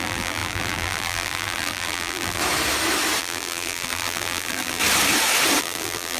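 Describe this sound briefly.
Lionel O gauge electric toy trains running on three-rail tinplate track, a continuous noise of wheels on metal rails and motors.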